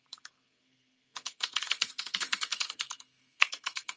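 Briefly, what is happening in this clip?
Typing on a computer keyboard: a few isolated key clicks.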